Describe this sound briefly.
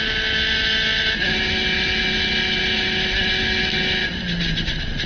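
Spec Racer Ford Gen 3 race car's engine under hard acceleration, heard onboard.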